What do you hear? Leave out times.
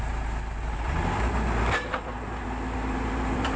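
Hyundai R140LC-9V crawler excavator's diesel engine running steadily as the machine is operated, swinging its upper body and raising the boom and bucket.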